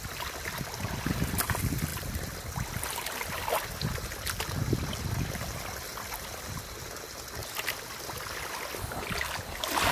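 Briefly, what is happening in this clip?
Muddy paddy water sloshing and splashing as wooden leveling rakes are pushed and dragged through a flooded rice field, puddling and smoothing the soil before transplanting.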